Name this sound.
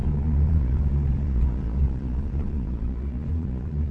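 car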